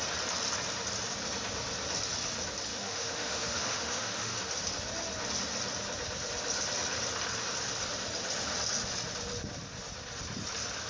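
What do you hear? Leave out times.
Portable drum concrete mixer's engine running steadily as it mixes concrete.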